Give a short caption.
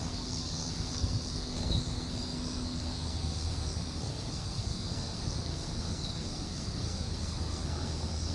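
Steady, high-pitched insect chorus with a fast pulsing trill, with a few faint clicks over it.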